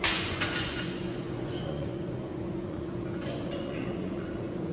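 Metal gym weights clinking: two sharp clinks in the first second and a fainter one past the middle, over a steady low hum.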